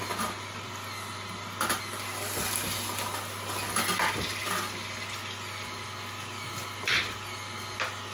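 Angel twin-gear juicer running with a steady low hum while pear pieces are pressed into its feed chute with a wooden plunger, with a few soft knocks. About three-quarters of the way in comes one sharp, loud knock of a knife cutting pear down onto a wooden chopping board, and a smaller one just after.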